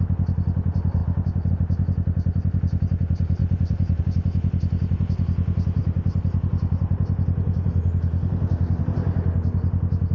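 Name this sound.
motorcycle engine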